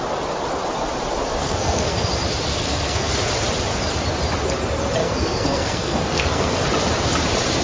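Outdoor natural ambience: a steady rushing noise that grows fuller about one and a half seconds in, with a few short, faint, high-pitched chirps scattered through the rest.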